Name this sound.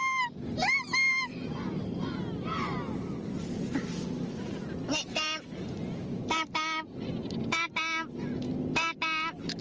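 voice and surf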